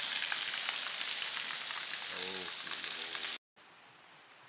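Heavy tropical downpour hissing on cobbled pavement and roofs, loud and dense. About three and a half seconds in it cuts abruptly to steadier, much quieter rain.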